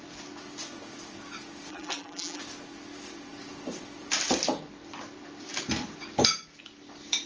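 A spoon clinking in a bowl of minced-meat filling and the bowl knocking down onto the table: a few sharp knocks and clinks in the second half, the loudest near the end.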